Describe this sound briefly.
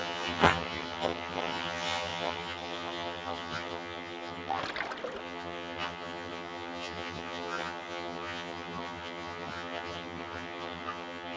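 Small lake waves lapping and sloshing against shoreline rocks and the hull of a beached canoe, with wind.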